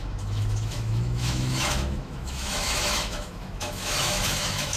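Roller window shade being raised by hand, its roller mechanism making several short noisy runs over a steady low hum.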